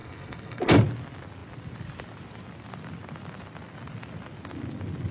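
Steady rain with scattered small drop ticks, and one sharp, loud crack about half a second in that dies away quickly.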